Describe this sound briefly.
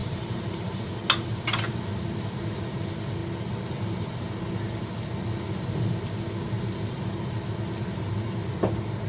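A metal spatula clinks and scrapes against a wok and a plate several times as stir-fried pork is scooped out of the pan, with a couple of single clinks later. Underneath runs a steady low hum and light hiss from the gas burner and the hot wok.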